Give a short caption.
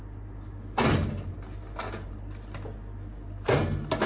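A wooden dresser drawer and its contents being handled.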